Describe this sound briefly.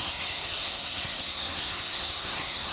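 Stationary diesel engine running steadily, belt-driving a homemade circular saw that is ripping a coconut-palm log, with a steady hiss from the blade cutting.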